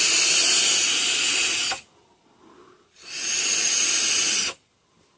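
A long hissing direct-lung drag of about two seconds through a Council of Vapor Vengeance sub-ohm tank on a hybrid mechanical mod, air rushing through its airflow holes past the firing coil. After a short pause comes a second, shorter hiss of breath as the vapour cloud is blown out.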